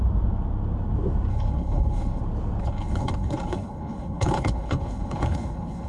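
Rummaging around a car's seats for a missing car key: small clicks, then a cluster of sharp rattling knocks about four and a half seconds in, over a low steady rumble.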